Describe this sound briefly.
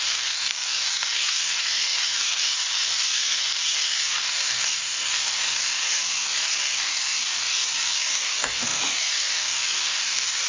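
Thinly sliced pork sizzling steadily in a hot cast iron wok as a metal spatula stirs it.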